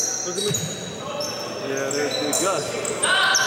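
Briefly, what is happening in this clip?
Basketball being dribbled on a wooden gym floor, with short high sneaker squeaks starting and stopping and players' voices in the background.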